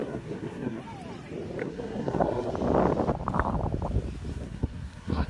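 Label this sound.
voices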